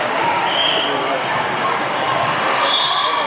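Steady din of a large hall with several volleyball courts in play: many voices, with balls being hit and bouncing on the hard floors. A couple of short high tones cut through, about half a second in and near the end.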